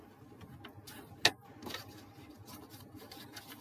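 A bone folder being run along folds in card to sharpen the creases, giving faint rubbing and scraping, with one sharp click about one and a half seconds in and a few lighter ticks.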